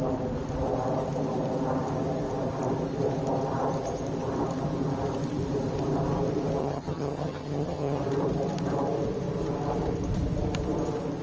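Ridden horse's hoofbeats on grass in a regular stride rhythm, soft thuds under a steady hum and a rumbling noise that runs throughout.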